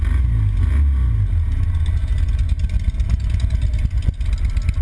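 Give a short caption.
Harley-Davidson Road Glide Custom's V-twin engine running as the motorcycle rides off, heard from a camera mounted on the bike.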